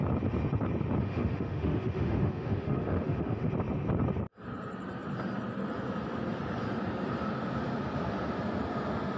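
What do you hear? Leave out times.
Indian Railways passenger train heard from an open coach door, running at speed with loud, dense wheel clatter as it crosses a river.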